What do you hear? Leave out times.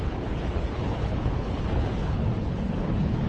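Wind buffeting the microphone.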